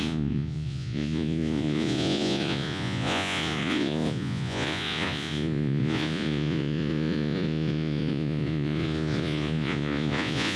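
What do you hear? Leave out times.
Husqvarna FC450 450cc single-cylinder four-stroke motocross engine revving hard and dropping off over and over as the rider accelerates, shifts and rolls off for jumps and turns.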